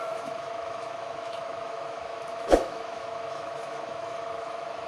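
The ringing of a struck steel dish fades out at the start. A single sharp knock follows about two and a half seconds in, over a steady faint hum.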